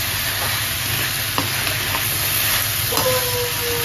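Potatoes and bell peppers sizzling in a metal kadai while a perforated metal spatula stirs them, scraping along the pan with a couple of clinks. The sharper clink about three seconds in leaves the pan ringing briefly, and the sound cuts off just before the end.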